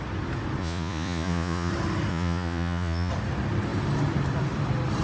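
Steady low rumble of road traffic, with vehicle engines running close by.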